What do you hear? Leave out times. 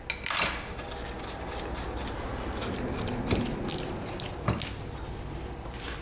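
Metal clinks and clicks from the hydraulic oil tank's cap and filter hardware being fitted and turned by hand.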